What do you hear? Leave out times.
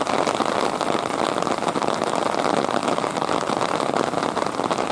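Rain falling steadily: a dense, even patter of drops with no let-up.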